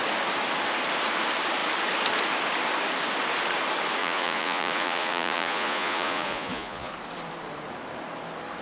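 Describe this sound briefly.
Steady rush of fast-flowing river current.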